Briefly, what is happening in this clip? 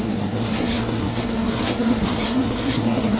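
Short, scratchy strokes of a pen or marker writing on a board or sheet, a dozen or so irregular strokes, over a faint steady hum.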